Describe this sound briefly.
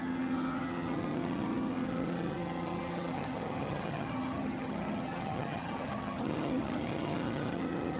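Honda B18C four-cylinder VTEC engine of a racing Civic heard from inside the cabin, at high revs under hard driving, its pitch climbing and dipping with throttle and gear changes.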